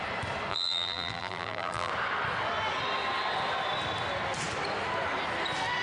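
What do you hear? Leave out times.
Volleyball rally on a hardwood court in a large echoing gym: a ball being hit, with sharp smacks of contact, under a steady din of players' calls and voices.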